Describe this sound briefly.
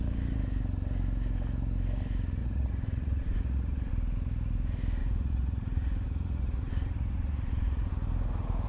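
BMW R1250 GS boxer-twin engine running at low speed.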